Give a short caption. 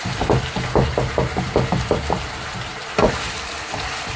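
Chicken and vegetables sizzling steadily in a non-stick frying pan while a wooden spatula stirs them.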